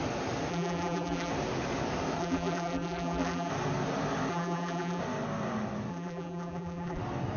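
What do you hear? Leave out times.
Dirt super late model race cars running at speed around the track, a pack of several loud V8 engines together.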